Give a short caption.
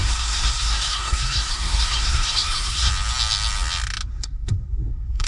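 Fishing reel's drag clicking rapidly as a hooked fish pulls line off against it.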